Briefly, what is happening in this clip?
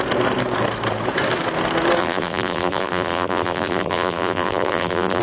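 Opel Astra GSi rally car heard from inside the cabin, its engine running hard on a gravel special stage.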